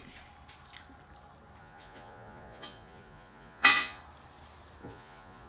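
Metal forks clicking against plates and food trays, with faint eating sounds; about three and a half seconds in comes one loud, ringing clink of a fork striking a dish.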